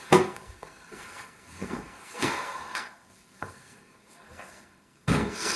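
Metal spoon knocking and scraping in a plastic mixing bowl of minced-meat mixture, with a sharp knock just after the start and a few softer scrapes. Near the end comes a brief noisy rush of about half a second.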